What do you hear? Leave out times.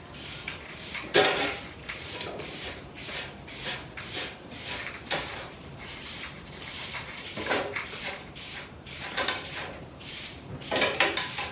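Cats chewing food from their bowls.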